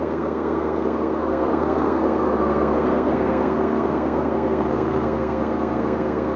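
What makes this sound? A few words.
paramotor engine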